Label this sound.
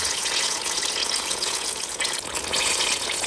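deep frying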